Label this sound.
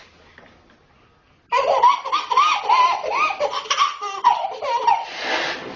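baby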